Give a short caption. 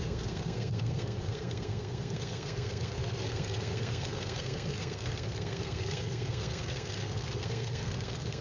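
Heavy rain hitting the roof and windshield of a moving car, heard from inside the cabin, with road noise underneath.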